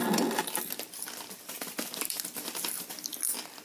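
Popping candy crackling and being chewed in the mouth: scattered small crunches and clicks, with a short louder rustle about half a second in and two sharp clicks later on.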